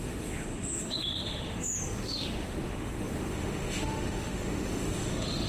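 Small birds chirping: a few short, high calls in the first couple of seconds, some sliding down in pitch, and a few fainter ones later, over a steady low rumble.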